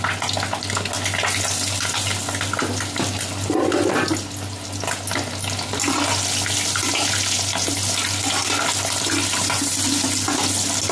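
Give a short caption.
Flour-coated boiled eggs frying in hot oil in a metal kadhai.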